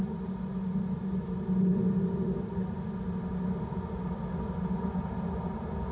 small omni mics in two metallic tubes - remains from some kind of soviet kindergarten "toys"
Utenos apskritis, Lietuva, 19 August 2019, ~18:00